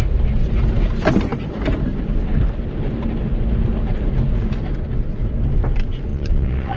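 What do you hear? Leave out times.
Toyota Tacoma crawling slowly along a rocky off-road trail: a low engine rumble at crawling speed, with scattered knocks and clatter as the truck rolls over rock.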